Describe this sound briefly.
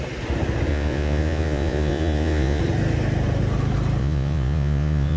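Motorcycle engine running on the move through traffic, its low note rising and falling with speed.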